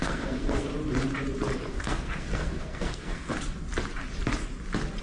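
Footsteps of a person walking along a dusty salt-mine tunnel floor, an even pace of about two steps a second.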